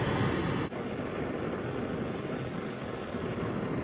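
Oxy-fuel brazing torch flame hissing steadily as brass is run onto a steel oil pan. The level drops slightly about a second in.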